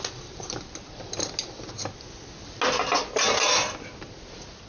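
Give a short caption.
Scattered metallic clinks and knocks from hands working a thermostat capillary tube through the hole in a cooker oven's roof.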